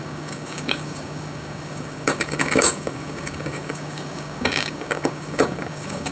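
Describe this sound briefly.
Irregular clicks and taps of small metal planet gears and the plastic gear housing of a Crown 18V cordless drill being handled as its planetary gearbox is taken apart.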